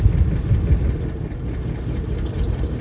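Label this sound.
truck engine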